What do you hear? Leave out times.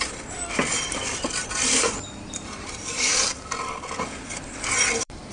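Perforated metal pizza-turning peel scraping over the oven's baking stone in a series of short rasping strokes as the pizza is slid and turned.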